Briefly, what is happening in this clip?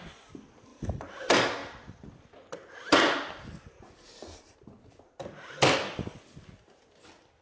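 Finish nail gun firing nails through base molding into the wall studs.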